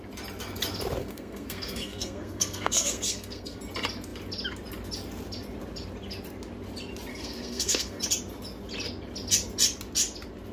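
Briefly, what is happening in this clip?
Ringneck parakeet pecking and scraping at the phone with its beak right against the microphone: a run of close, uneven clicks, taps and rustles, with a few short bird chirps.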